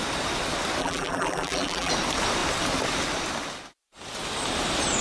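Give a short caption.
Steady rain falling in a tropical forest: a dense, even hiss with a few sharper drips.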